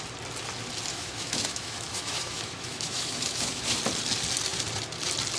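Bubble foil insulation crinkling and rustling as it is handled and wrapped around a portable air conditioner's plastic exhaust duct: an irregular crackle, busiest in the middle.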